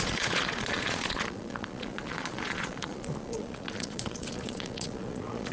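Hands handling wiring inside an open PC case: a burst of rustling and crinkling for about a second and a half, then scattered light clicks and ticks.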